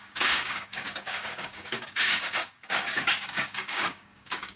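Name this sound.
aluminium panels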